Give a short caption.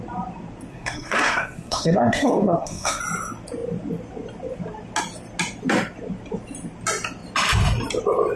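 Chopsticks and a spoon clicking and clinking against porcelain bowls and plates in irregular, sharp clinks.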